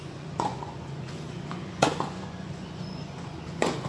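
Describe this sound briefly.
Tennis ball being hit with rackets and bouncing on a hard court during a rally.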